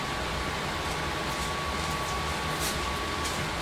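A silicone spatula spreading chili over cut hot dogs in a glass baking dish, with a few faint short scrapes, over a steady hiss with a thin high hum that is the loudest thing throughout.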